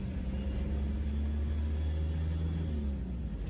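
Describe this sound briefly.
Engine and road noise heard from inside a moving vehicle's cab: a loud, steady deep hum.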